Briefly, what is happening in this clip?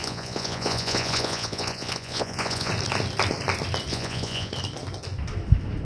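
A few low thumps.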